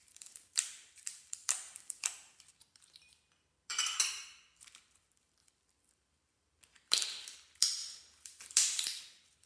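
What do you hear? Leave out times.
Clear slime being poured out, stretched and pressed by hand: sticky crackling and popping in clusters, with quiet pauses between them.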